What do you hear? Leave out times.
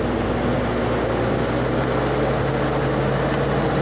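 Case Minotaur DL550 compact dozer loader's diesel engine running steadily as the machine works, with a constant whine above the engine note.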